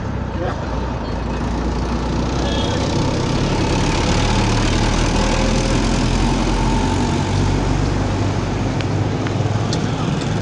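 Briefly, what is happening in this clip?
Motorcycle engine running steadily while it is ridden through town traffic, over a wash of street noise.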